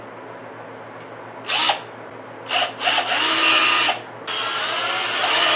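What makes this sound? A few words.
power drill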